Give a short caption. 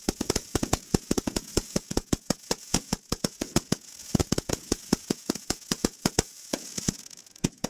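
Fireworks display going off at close range.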